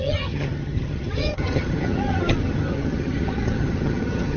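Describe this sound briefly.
Steady low rumble of an inflatable bounce house's electric air blower.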